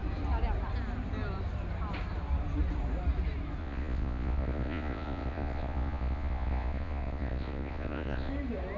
中山美術公園, Taipei City - Walking through the park
First Full Moon Festival, Traffic Sound, A lot of tourists
Please turn up the volume
Binaural recordings, Zoom H4n+ Soundman OKM II